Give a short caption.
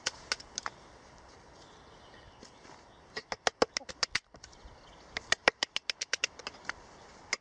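Wooden baton striking the spine of a knife to drive the blade into an upright branch, chopping the wood away all round.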